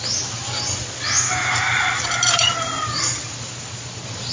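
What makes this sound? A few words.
rooster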